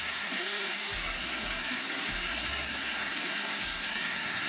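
Rancilio Stile espresso grinder, its 58 mm flat burrs turning at 1200 RPM, grinding a 20 g dose of coffee beans: a steady, even grinding noise.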